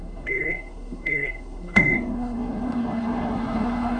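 Countertop microwave oven: three keypad beeps about two-thirds of a second apart as the time is set and it is started. Then the steady hum of the microwave running.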